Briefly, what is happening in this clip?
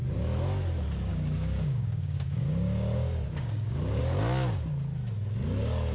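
Side-by-side UTV engine revving up and down again and again while rock crawling, with a few knocks from the machine working over the rocks.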